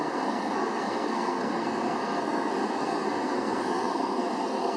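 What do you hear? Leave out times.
A small engine running steadily at one even pitch, with no change in speed.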